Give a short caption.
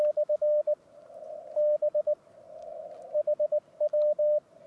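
Morse code from an IC-705 amateur radio transceiver on 7 MHz CW: a steady tone of about 600 Hz keyed in quick dots and dashes, grouped into characters and words, with band hiss around the tone between groups.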